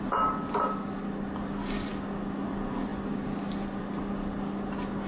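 Two quick, ringing clinks of hard kitchenware about half a second apart, then faint light ticks of handling, over a steady low hum.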